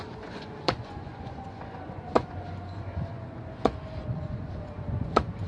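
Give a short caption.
Benchmade Bushcrafter's S30V steel drop-point blade stabbed point-first into a block of hard wood, again and again.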